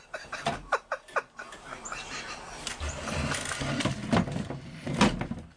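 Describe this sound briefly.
Irregular knocks, clatter and rustling from a cat scrambling around a wooden chair and a box fan on a wooden floor.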